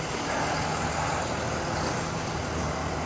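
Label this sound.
truck engine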